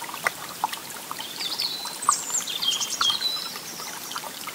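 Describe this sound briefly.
A small, shallow stream trickling and plinking over stones, faint.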